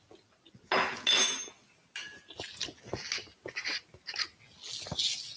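A clatter of crockery about a second in, then a hand pepper grinder being twisted over a plate, giving a run of small, irregular grinding crackles.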